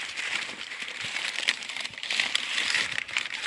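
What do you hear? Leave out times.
Cardboard packaging and plastic wrap rustling and crinkling as a new clutch kit is unpacked by hand, with many small knocks and clicks of handling.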